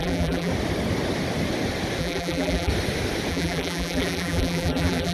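Steady rush of ocean surf on a beach, mixed with wind on the microphone.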